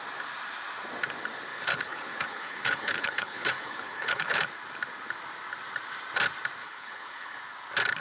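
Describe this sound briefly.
A bicycle rolling along a path, heard through its handlebar camera.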